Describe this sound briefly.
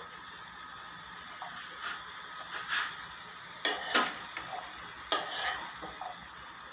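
Metal spoon scraping and clacking against a non-stick frying pan as chopped vegetables are stirred.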